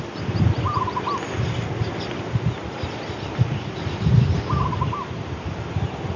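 A bird calling a short phrase of a few quick notes twice, about four seconds apart. Irregular low thumps on the microphone, louder than the bird, run under it.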